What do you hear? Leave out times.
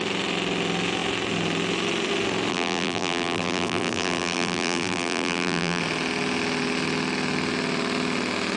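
Scania V8 diesel pulling truck running flat out under full load as it drags the weight sled down the track, a loud, steady engine note that wavers a little in pitch.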